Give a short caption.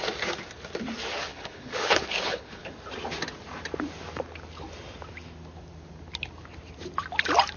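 Scuffing and rustling as a sevengill shark pup is handled and slides on a plastic cooler lid, with a few small knocks.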